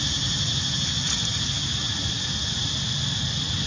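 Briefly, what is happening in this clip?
Steady buzzing chorus of insects, with a constant low rumble underneath.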